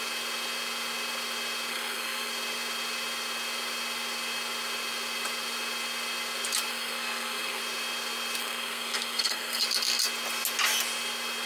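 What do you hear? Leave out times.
Scattered clicks, taps and brief rustles of small hand tools and parts being picked up and set down on a workbench.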